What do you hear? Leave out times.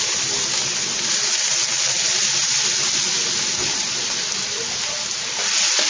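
Stir-frying in a black carbon-steel wok: noodles, meat, egg and greens sizzle over high heat while a metal ladle stirs and scrapes against the pan.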